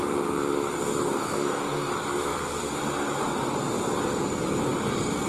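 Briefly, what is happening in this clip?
Turboprop aircraft engines and propellers running on the ground.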